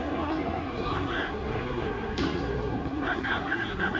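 Outdoor park ambience: birds chirping in short repeated calls over a steady low rumble of wind and distant traffic.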